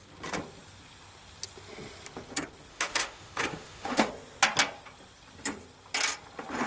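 Sharp metal clicks and knocks from the orange steel Log Ox tool as it is handled and its parts are fitted, about eight irregular strikes, with a short scraping rustle near the end.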